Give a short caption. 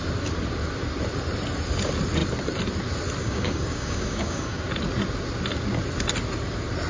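A few short metallic clicks and knocks as pliers grip and slip on a garden hose's metal coupling that is stuck on a hose bib, over a steady low rumble.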